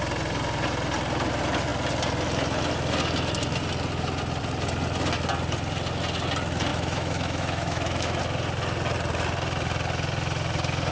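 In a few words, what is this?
tractor engine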